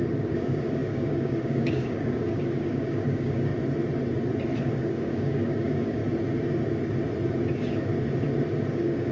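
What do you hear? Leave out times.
A steady mechanical hum.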